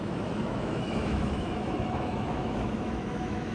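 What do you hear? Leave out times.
R188 subway train running along the platform and pulling out of the station, the wheels and cars making a steady, loud noise.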